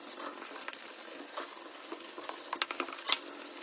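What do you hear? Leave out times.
Handheld rotary tool with a carbide burr running at high speed, a steady high whine that wavers as the burr grinds into the wooden handle. Later there is a rougher grinding hiss.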